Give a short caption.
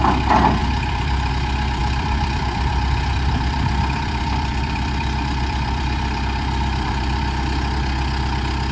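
Farm tractor's diesel engine running steadily at idle, with a steady whine over it while the loader forks set a heavy steel sawmill frame down onto timbers.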